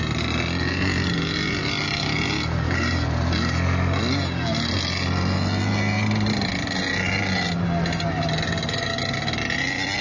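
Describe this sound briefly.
Dirt bike engines running under way, the pitch rising and falling again and again as the riders open and close the throttle and shift.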